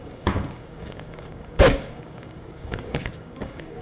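Plastic piping bags being pulled out and handled: a few short, sharp rustles and knocks, the loudest about two seconds in.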